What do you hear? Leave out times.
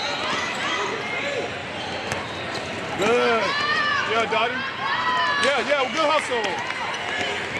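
Basketball bouncing on a hardwood court, with players' shoes squeaking at times, over steady crowd and bench chatter in a large hall.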